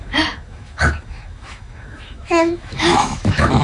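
Short breathy gasps, then in the second half a baby's brief high coos mixed with excited breathy sounds.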